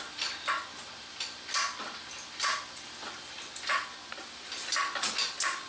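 Hydraulic engine hoist being pumped as it lifts an engine, its handle and lifting chains giving sharp metallic clinks with a short ring, about one a second, coming faster together near the end.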